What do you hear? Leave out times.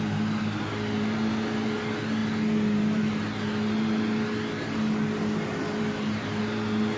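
Early-2000s Hoover Self Propelled WindTunnel Ultra upright vacuum running on carpet.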